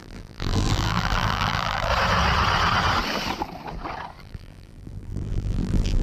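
Cordless drill driving an ice auger through pond ice: it starts suddenly, runs steadily for about three seconds, then winds down. Wind buffets the microphone before and after.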